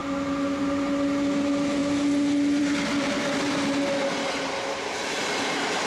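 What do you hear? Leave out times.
An electric passenger train approaching and passing close by at speed.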